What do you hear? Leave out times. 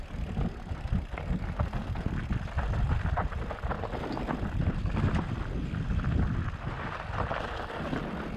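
Mountain bike riding fast over a rough dirt trail: wind buffeting the camera microphone, with the rattle and clatter of the bike and tyres over rocks and bumps.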